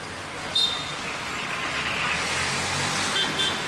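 Street traffic noise with a motor vehicle passing, its engine hum swelling midway. A short high chirp or beep sounds about a second in, and two more come close together near the end.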